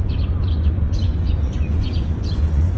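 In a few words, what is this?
bird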